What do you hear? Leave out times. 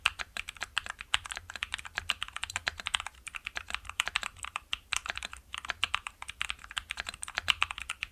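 Continuous fast typing on a modded Klim Shift mechanical keyboard with Blueberry Lemon switches and Cherry-profile dual-shot dye-sub PBT keycaps: a dense, unbroken stream of key clacks.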